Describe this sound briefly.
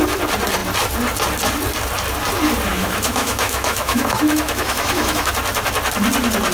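Two-band badger shaving brush swirled over a lathered face, building shaving-soap lather.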